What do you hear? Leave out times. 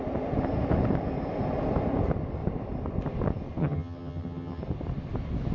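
Passenger train running at speed, heard from an open carriage window: a steady rumble with rushing wind and scattered clicks of the wheels over the rails. It is loudest while the train is in the tunnel and eases a little as the train comes out into the open.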